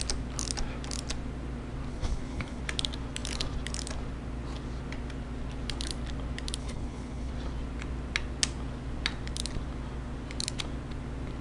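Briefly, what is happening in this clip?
Ratchet wrench clicking in short runs with pauses between them, snugging down the Sportster rocker box cover bolts a little at a time as the cover gaskets squish down.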